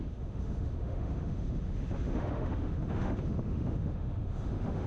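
Wind rushing over an action camera's microphone as a snowboard slides fast down a groomed run, with the board's edges scraping over packed snow in several short swells as it turns.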